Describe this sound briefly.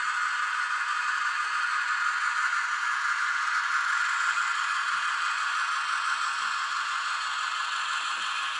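Jouef model draisine running with its ESU LokSound decoder playing a rattling small-engine sound through a tiny speaker in the cab floor, mixed with the model's running noise on the rails. It grows steadily louder as the draisine approaches.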